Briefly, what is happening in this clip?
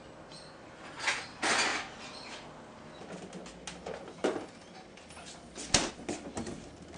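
Irregular knocks and clicks of containers and bottles being handled on a kitchen counter.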